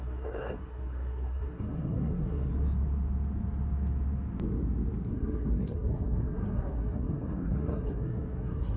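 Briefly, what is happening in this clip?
Airliner cabin noise: a loud, steady low rumble of engines and airflow heard from inside the passenger cabin.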